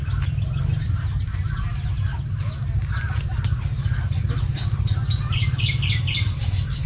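Birds calling: a run of short, falling high chirps, about three a second, then a quick cluster of higher calls near the end. A steady low rumble runs underneath.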